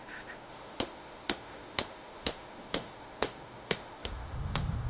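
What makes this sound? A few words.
knocking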